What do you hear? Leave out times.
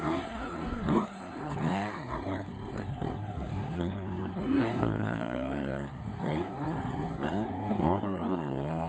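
Several motocross bikes' engines revving up and dropping back again and again, their rising and falling pitches overlapping.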